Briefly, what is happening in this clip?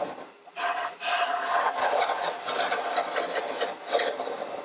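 A woodturning tool cutting the face of a spinning wooden platter on a lathe.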